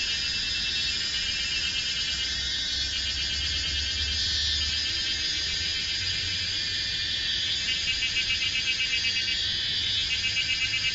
水上巷, Puli Township - Cicadas cry
Cicadas cry, Traffic noise
Nantou County, Puli Township, 水上巷, June 2015